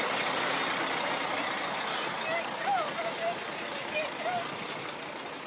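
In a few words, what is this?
car horn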